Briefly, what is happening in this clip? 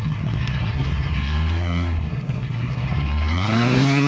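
Car engine through a 3-inch exhaust with a single 10-inch hotdog resonator.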